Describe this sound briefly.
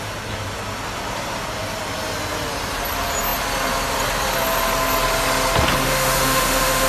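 Iveco Acco Euro6 side-loader garbage truck with its Cursor 9 diesel running while the automated arm grabs and lifts a wheelie bin: a steady engine and hydraulic hum that grows louder, with a few clunks and a rising whine toward its peak.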